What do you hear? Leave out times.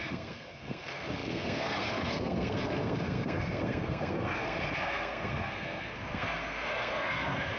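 De Havilland Canada DHC-8-300 (Dash 8) twin turboprop engines running as the aircraft rolls on the ground.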